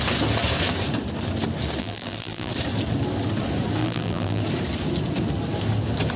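Plastic and wire parts of a new bird cage being handled and fitted, with rustling and a few sharp clicks, the loudest pair about two seconds in.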